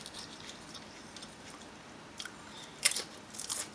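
Potato chips being chewed close to the microphone, a faint crackly crunching, with a louder crunch about three seconds in and another just after.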